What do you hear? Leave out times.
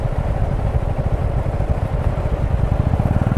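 Motorcycle engine running steadily at low speed over a rough, stony dirt track.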